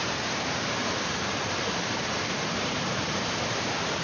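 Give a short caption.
Rain-swollen river in flood, its churning white water rushing loudly and steadily.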